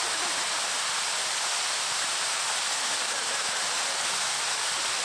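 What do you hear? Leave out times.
Several ground-mounted spinning firework wheels burning together, giving a steady, even hiss of spraying sparks with no bangs.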